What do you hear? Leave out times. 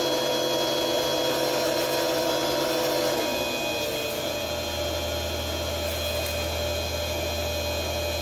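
A Grizzly mini lathe's motor runs steadily with a whine made of several steady tones, spinning a brass ring on a mandrel.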